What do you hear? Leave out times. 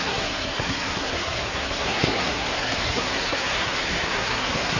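Small, calm lake waves breaking and washing onto a sandy shore: a steady rush of surf with a few soft low thumps.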